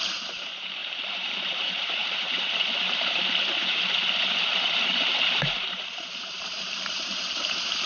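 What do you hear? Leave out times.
Water dripping from a rock face: a handful of sharp single drips.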